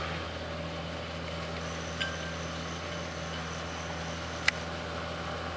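Engine of a horizontal directional drilling rig running steadily while it pulls plastic geothermal loop pipe back underground. There is a sharp click a little over two seconds in and another near five seconds.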